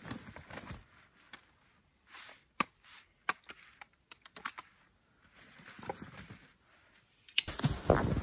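Light rustling and scattered small clicks as gear and a folding saw are handled. About seven seconds in, louder, steady crunching footsteps in deep snow take over.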